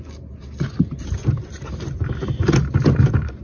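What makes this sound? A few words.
door panel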